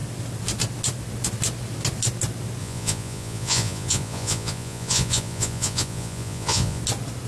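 Irregular sharp clicks and snips, about three a second, of a hand tool stripping the sheathing off thin electrical wires.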